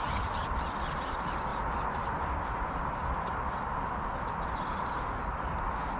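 Steady outdoor background noise with faint, high bird chirps now and then.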